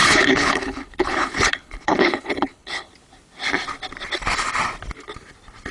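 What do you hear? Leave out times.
Kayak being paddled on the water, picked up by a camera on the bow.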